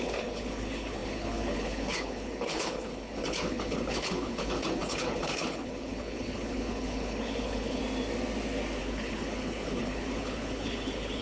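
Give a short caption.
Diesel engine of a compact crawler excavator running steadily under load while it digs a trench.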